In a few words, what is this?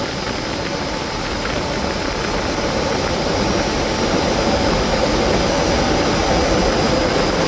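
evaporative condenser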